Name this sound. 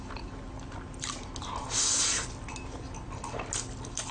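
chewing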